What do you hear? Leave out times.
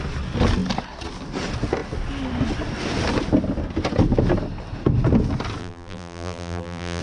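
Rummaging through dumpster trash: plastic bags rustling and cardboard boxes being shifted and knocked about.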